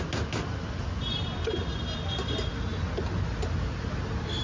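Steady low rumble of street traffic around a food stall. A quick run of sharp clicks comes in the first half second, and a few faint taps follow later.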